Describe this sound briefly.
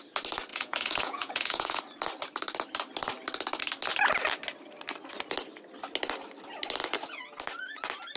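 Wooden mallet knocking a steel chisel into a pine beam to chop out a mortise, in irregular sharp strikes with quieter chisel paring between.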